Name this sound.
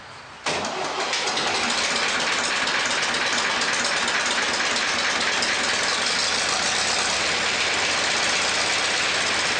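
tractor engine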